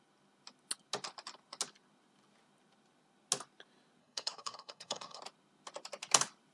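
Computer keyboard typing in short, faint bursts of keystrokes with pauses between them, as a password and short terminal commands are entered.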